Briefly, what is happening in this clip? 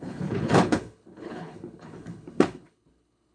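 Scattered knocks, clicks and rustles of packets and plastic bins being handled on wire pantry shelving.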